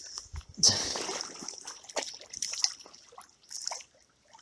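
A hooked smallmouth bass splashing and thrashing at the surface of a shallow creek as it is played in and lifted out of the water, with the loudest splash about a second in, then smaller splashes and drips.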